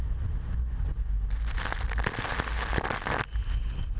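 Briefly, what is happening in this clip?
Typhoon wind buffeting the microphone with a constant low rumble, and heavy surf breaking on the rocks.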